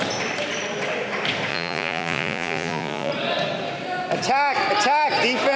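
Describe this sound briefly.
A basketball dribbled and bouncing on a hardwood gym floor during play.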